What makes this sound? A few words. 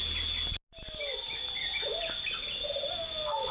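dove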